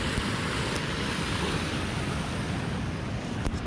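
Steady rush of wind and small surf waves washing onto a sandy shore, with wind buffeting the microphone. A sharp click about three and a half seconds in.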